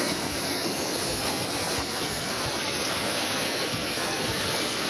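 Muddy floodwater rushing past in a fast torrent carrying debris, a loud steady rushing noise without a break.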